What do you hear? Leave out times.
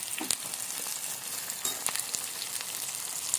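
Sliced onions sizzling and crackling in hot oil in an aluminium kadai, starting abruptly. A slotted metal spoon stirs them, adding a few sharp ticks.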